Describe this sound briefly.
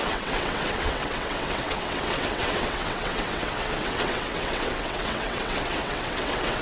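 Steady rain: a dense, even patter of countless small drop hits.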